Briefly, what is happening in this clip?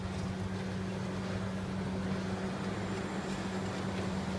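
Caterpillar crawler bulldozer working dirt: its diesel engine runs with a steady heavy drone, and its steel tracks clatter over it.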